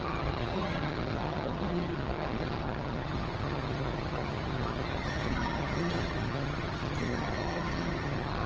Keelung Station, Taiwan - In the station hall
In the station hall
Keelung City, Taiwan